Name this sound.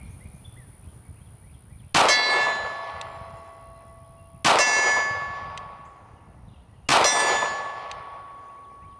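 steel target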